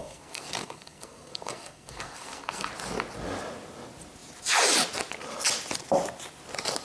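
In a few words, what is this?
masking tape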